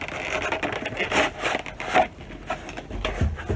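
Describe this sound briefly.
A diary kit's box and packaging being opened and handled by hand: scattered clicks and rustles.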